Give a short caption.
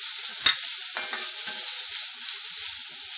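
Chopped vegetables and cooked egg sizzling in hot oil in a steel kadhai while a spatula stirs and scrapes through them.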